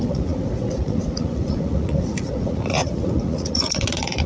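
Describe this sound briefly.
Small hard pieces clicking and rattling together in the hands while bracelets are made.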